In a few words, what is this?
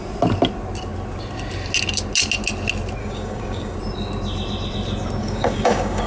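engine starter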